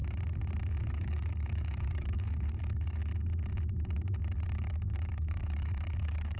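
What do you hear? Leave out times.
Dodge Challenger 392 Hemi Scat Pack's 6.4-litre V8 heard from inside the cabin during a top-speed run. It gives a loud, steady low drone under a constant rush of wind and road noise, holding a steady pitch with no audible gear change.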